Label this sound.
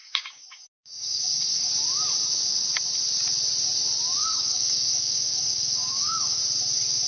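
insects and bird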